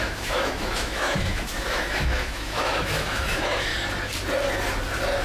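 Repeated sharp exhalations of people breathing hard through a boxing-style cardio interval of hooks, ducks and knee drives, with a couple of dull thuds of bare feet on the floor about one and two seconds in.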